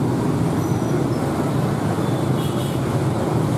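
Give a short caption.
Steady traffic noise from a busy road, mostly motorbike engines passing in a continuous stream.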